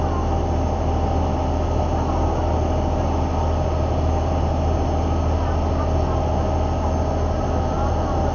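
Steady drone of a river tourist boat's engine running under way, with a strong low hum and water rushing and churning along the hull.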